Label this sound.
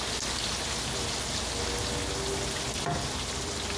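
frying fish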